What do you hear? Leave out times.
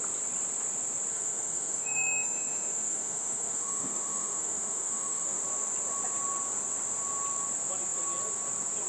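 Steady, high-pitched chorus of singing insects: an unbroken shrill drone that holds the same pitch throughout.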